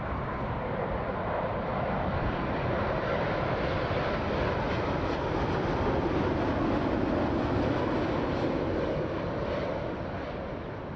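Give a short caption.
Two widebody jets passing low overhead on final approach. A Boeing 777-300ER's GE90 engines swell to a peak and fade with their whine falling in pitch as it passes.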